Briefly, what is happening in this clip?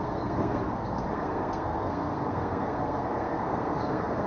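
Tyne and Wear Metro train running at speed, heard from inside the car.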